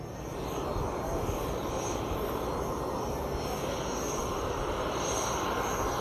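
Jet aircraft engine noise on an airfield: a steady rushing hum with a thin high whine.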